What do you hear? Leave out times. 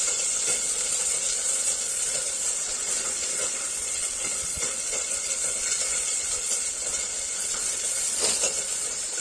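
Pabda fish frying in hot oil, a steady sizzle with fine crackling.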